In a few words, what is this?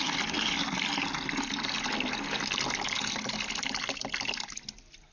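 pouring water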